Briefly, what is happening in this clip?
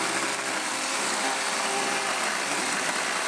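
Chainsaw running continuously, a steady whine over a harsh rasping hiss.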